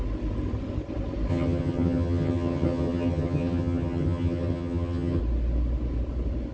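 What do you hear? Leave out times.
Minibus engine and road noise heard from inside the passenger cabin: a steady, deep rumble while driving.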